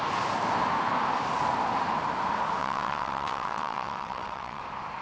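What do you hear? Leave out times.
Highway traffic passing: trucks and cars going by, their tyre and engine noise swelling and fading several times.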